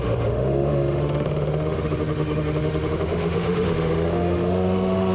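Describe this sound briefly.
Honda TRX250R ATV's two-stroke single-cylinder engine running under riding load, its pitch rising and falling repeatedly as the throttle is opened and eased off.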